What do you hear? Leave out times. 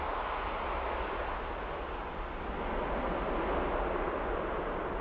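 Airbus A350-900's twin Rolls-Royce Trent XWB turbofans at takeoff thrust as the airliner lifts off and climbs out: a steady jet roar over a low rumble.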